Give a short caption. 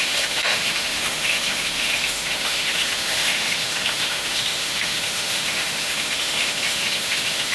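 Battered conger eel tempura sizzling and crackling steadily in hot deep-frying oil, with a few sharp clicks now and then.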